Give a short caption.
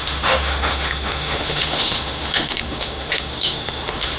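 A 13-year-old black Labrador cross golden retriever panting in quick, rhythmic breaths.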